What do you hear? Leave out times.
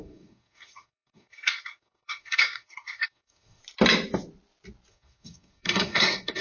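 Scattered metal knocks, clinks and short scrapes from a hand tool and gloved hand working at a rusted Thompson submachine gun receiver.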